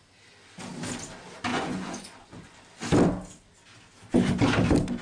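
Marine-grade plywood bulkhead bumping and scraping against the boat hull and plywood stringers as it is lowered and fitted into place. Three bouts of wood knocking and rubbing, the sharpest about two and a half seconds in.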